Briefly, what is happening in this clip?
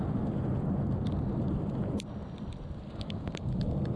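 Desert thunderstorm: steady rain with low thunder rumbling, scattered with sharp ticks of raindrops striking close to the microphone.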